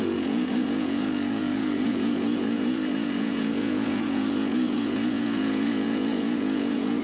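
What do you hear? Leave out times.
Dirt bike engine running under throttle, its pitch wavering up and down as the throttle is worked.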